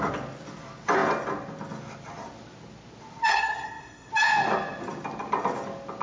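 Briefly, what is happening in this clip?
Cement mixer's steel drive arbor, with its spur gear, being turned and slid by hand in its freshly poured lead bearings, tested for fit. Metal-on-metal rattles and scrapes that die away.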